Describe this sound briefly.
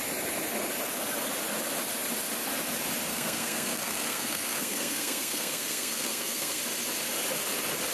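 John Deere 43 corn sheller running as popcorn ears are fed in: a loud, steady mechanical din of ears being shelled and cobs rattling through, with the two-cylinder John Deere 720 tractor that drives it running underneath.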